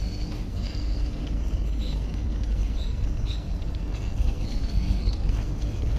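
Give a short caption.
Footsteps crunching steadily on a gravel and sand courtyard while walking, over a low wind rumble on the microphone. Short high chirps come through now and then.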